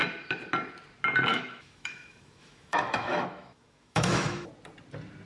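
Kitchen handling sounds: a series of sharp clinks and knocks of dishes, several with a short ringing tone like a ceramic plate being set down, and a heavier thump about four seconds in.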